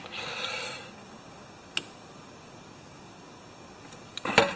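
Combination pliers clicking against a thin wire governor link as it is gripped and bent by hand: a brief rustle of handling at the start, one sharp metallic click about two seconds in, and a cluster of clicks near the end.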